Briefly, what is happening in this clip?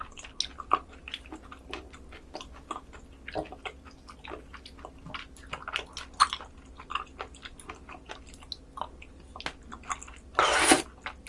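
Close-miked wet chewing of raw squid strands and sea cucumber intestines, with many small sticky mouth clicks.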